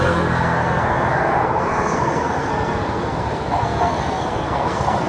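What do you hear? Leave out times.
Roadside traffic: motorbike engines running steadily amid passing road noise.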